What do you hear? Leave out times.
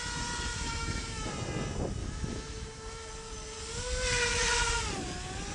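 Z-2 bicopter's two electric rotors whining in flight, a steady pitched hum that wavers up and down as the motors correct against gusts.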